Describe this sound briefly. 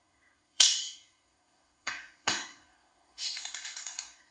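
Ratchet wrench clicking in short quick bursts, mixed with sharp single knocks of metal tools, while bolts are worked on the clutch.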